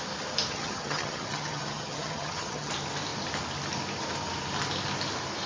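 Carrot halwa, grated carrot cooked down in milk and sugar, simmering in a pan on a low flame: faint bubbling with scattered soft pops over a steady hiss.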